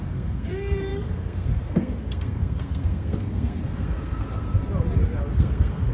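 Wind buffeting the microphone in a steady low rumble, with a few sharp clicks about one and a half to two and a half seconds in and brief snatches of a voice.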